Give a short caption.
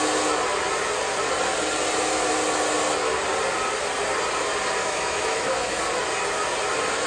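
Handheld hair dryer running steadily, blowing onto hair.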